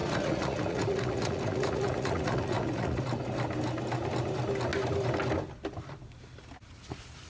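Elna sewing machine running steadily, stitching a pin tuck through denim, then stopping about five and a half seconds in. A single sharp click comes shortly before it stops.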